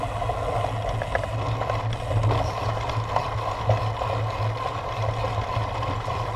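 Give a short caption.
Riding noise from a bicycle on a dirt and grass cyclocross course: a steady rumble of tyres and wind on the microphone.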